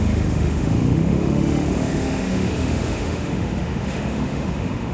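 Street traffic: a motor vehicle's engine passes, swelling about a second or two in and fading, over a steady low rumble.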